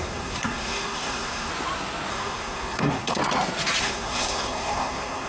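A ceramic jug handled on a wooden shelf: a sharp knock about half a second in, then a louder knock about two and a half seconds in followed by a brief scraping clatter as it is set down.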